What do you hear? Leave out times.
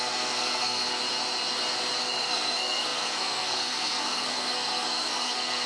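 Scandinvent CNCut CNC stone machine running, its spindle tool working a stone slab under water coolant: a loud, steady machine noise with a high whine.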